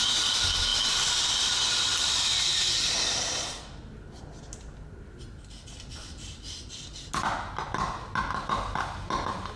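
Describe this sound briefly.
Electric straight grinder with an abrasive wheel running with a steady high-pitched whine.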